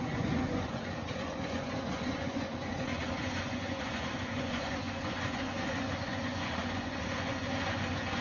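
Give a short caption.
Belt-driven plastic crusher running, a loud steady grinding clatter as strips of scrap plastic insulation are fed in and chopped.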